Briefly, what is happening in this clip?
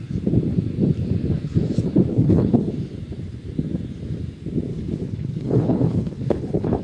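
Horses close by, with a horse whinnying, over a low, uneven rumble that swells and fades throughout.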